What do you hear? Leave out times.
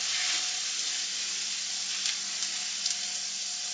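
Skirt steak sizzling as it is laid onto the hot grates of a wood-and-charcoal-fired Santa Maria grill, with a few light clicks.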